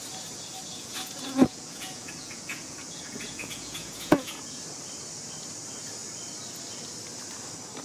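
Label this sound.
insects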